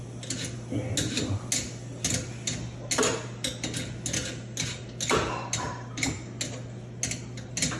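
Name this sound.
tapping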